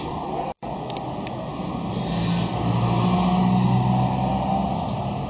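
A motor vehicle passing on the street, its engine hum swelling to a peak about three and a half seconds in and then easing off, over steady traffic noise. A few light clicks of handling near the start.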